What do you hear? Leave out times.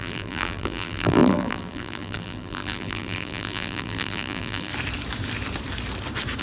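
Latex-gloved hands rubbing and stretching the gloves, a soft rustle broken by sharp snaps and slaps of the latex.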